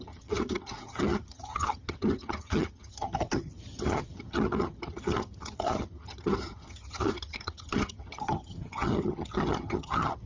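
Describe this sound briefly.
Close-miked eating of wet clay paste: rapid, irregular, sticky clicks and smacks of the mouth and lips as it is chewed.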